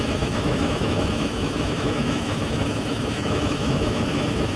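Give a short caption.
Steady jet-turbine noise of aircraft on the ramp: a loud rush with a high-pitched whine, as from a running APU. The sound shifts abruptly a few times where the shots change.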